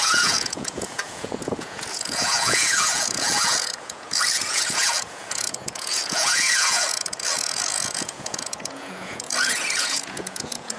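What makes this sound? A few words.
fishing reel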